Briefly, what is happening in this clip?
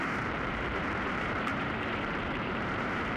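Steady in-flight noise on a hang glider with a Mosquito power harness: a continuous, unchanging rushing drone.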